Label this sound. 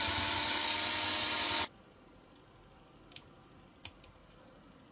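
power tool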